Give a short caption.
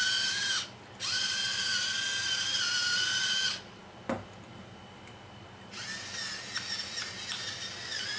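Battery-powered electric salt and pepper mills grinding.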